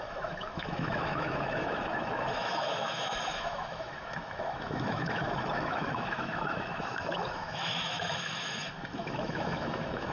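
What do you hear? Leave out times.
Scuba regulator breathing underwater.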